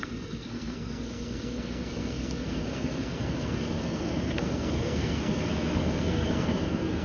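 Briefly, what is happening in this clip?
Mitsubishi Fuso truck's diesel engine working hard on a steep uphill climb, growing steadily louder as the truck approaches and passes close by.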